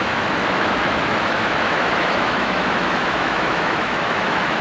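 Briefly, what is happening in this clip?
Hot-spring overflow water from West Flood Geyser rushing and splashing down a shallow runoff channel, a steady hiss of running water; the geyser is in overflow, not erupting.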